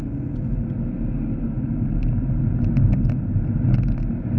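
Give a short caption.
Heard from inside the cabin, a Vauxhall Astra VXR's turbocharged 2.0-litre four-cylinder engine runs under load at track speed, its note rising and falling as it is driven, over steady tyre and road noise. Scattered sharp clicks and rattles come through now and then.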